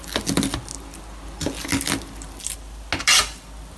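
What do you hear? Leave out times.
Kitchen knife chopping raw peeled shrimp into a coarse mince on a plastic cutting board: irregular knife strikes on the board, coming in quicker runs later on, with wet slapping as the blade works the shrimp paste.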